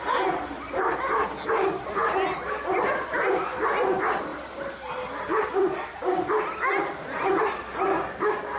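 A dog whining and yipping in a quick series of short, faint calls, about two or three a second.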